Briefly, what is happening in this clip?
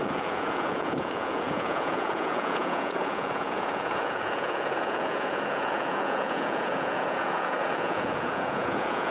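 PZL W-3 Sokół twin-turbine helicopter in flight, a steady rush of turbine and rotor noise, with wind on the microphone.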